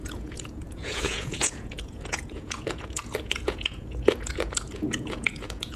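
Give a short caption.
A person eating close to the microphone: biting and chewing food, heard as a dense run of small, sharp clicks and crackles throughout.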